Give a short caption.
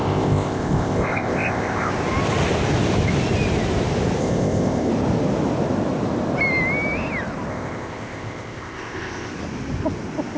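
Small waves washing up and back over a sandy beach.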